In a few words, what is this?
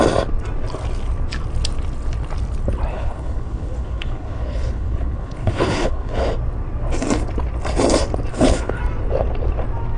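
eating noodles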